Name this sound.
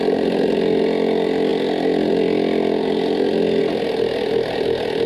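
cordless power tool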